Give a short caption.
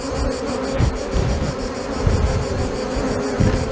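Honeybees buzzing in a steady hum over an opened hive as its frames are lifted out and handled, with scattered low thumps.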